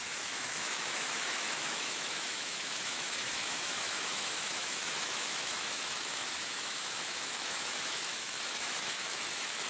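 Steady rush of river floodwater pouring across a road, mixed with heavy rain falling.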